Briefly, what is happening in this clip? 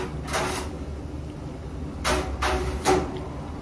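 A metal fork scraping and clinking against a ceramic plate as spaghetti is twirled and eaten, in a few short bursts.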